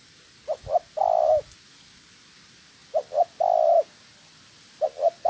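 Spotted dove cooing three times, about two seconds apart. Each coo is two short notes followed by one longer held note.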